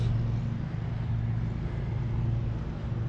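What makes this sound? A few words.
lawn mower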